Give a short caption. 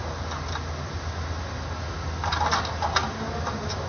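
Short bursts of metal clicking from a hand tool working on the car's automatic transmission from below.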